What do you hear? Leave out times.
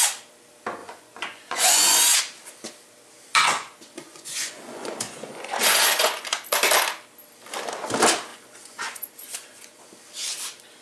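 Cordless drill driving screws into a drawer front through pre-drilled holes, in short runs of motor whine.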